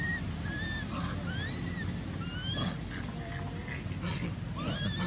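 Baby macaque crying: short high calls, each rising then falling, about two a second, over a steady low background rumble. A sharp click sounds just before the end.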